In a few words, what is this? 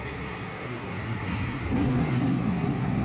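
truck engine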